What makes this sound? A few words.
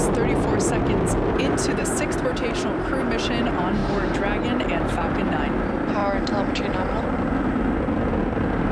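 rocket engine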